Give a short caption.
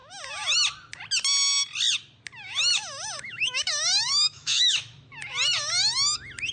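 Indian ringneck parakeet calling and chattering in a string of short, high-pitched phrases whose pitch slides up and down, with brief pauses between them.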